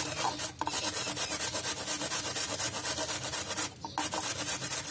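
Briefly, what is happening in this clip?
Cabbage being grated on a hand-held stainless steel grater.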